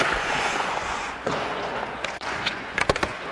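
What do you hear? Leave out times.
Ice hockey skates scraping and carving on the ice, heard close on a skater's body mic. Hockey sticks and pucks crack sharply several times.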